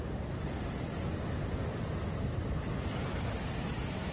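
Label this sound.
ocean surf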